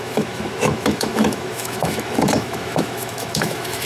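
Cylinder of a two-stroke engine being worked down onto the crankcase studs: irregular metal clunks and clicks as it knocks and shifts, with the loudest knock about two and a half seconds in and a sharp click about a second later. It is a tight fit.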